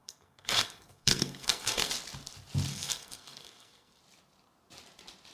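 Trading-card hobby box being torn open: a sharp rip, then a couple of seconds of tearing and crinkling of cardboard and wrap that dies away about three seconds in, with fainter rustling near the end.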